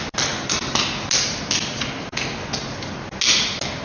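Hands and forearms slapping together in a Wing Chun partner drill: a string of sharp, irregular slaps, about two or three a second, with the loudest a little past the middle.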